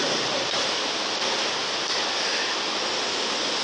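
Steady background hiss with no speech, broken by two faint clicks, one under a second in and one about two seconds in.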